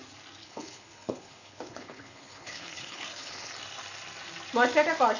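A spatula stirring and scraping cauliflower, potatoes and masala paste in a non-stick wok, with short knocks against the pan over the frying sizzle. The sizzle grows louder and steadier about halfway through.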